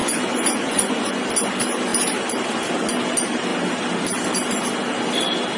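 Light, quick clinking and jingling of bangles on a wrist as hands press and shape mashed-potato patties, a scattered run of small clinks that stops about four and a half seconds in, over a steady background hum.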